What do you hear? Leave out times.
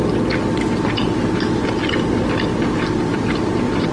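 A person chewing a mouthful of sausage, shrimp and cabbage skillet, many small clicks and crunches scattered throughout, over a steady low background hum.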